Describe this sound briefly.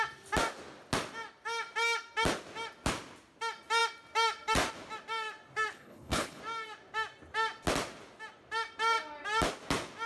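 A consumer fireworks cake (Tiger Fireworks Lightning Blitz, 16 shots) firing.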